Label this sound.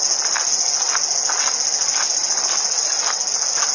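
insects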